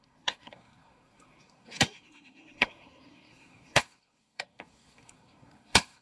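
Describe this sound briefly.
Long-handled hammer striking a steel elastic rail clip (Pandrol-type fastening) on a concrete-sleeper railway track, to drive the clip out.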